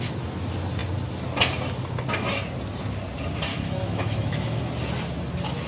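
Steady low motor hum, like an engine idling, with a few soft knocks and rustles as pieces of roasted meat are handled on a platter.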